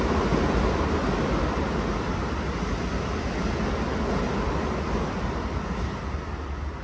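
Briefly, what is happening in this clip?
Electric commuter train running along the track beside a station platform.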